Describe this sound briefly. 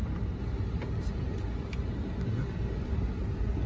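A vehicle driving slowly over a rough, wet dirt track, heard from inside the cab: a steady low rumble of engine and tyres, with a few faint clicks and knocks.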